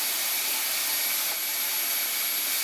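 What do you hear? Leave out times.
Table saw ripping a board lengthwise against the fence, its motor whine steady through the cut.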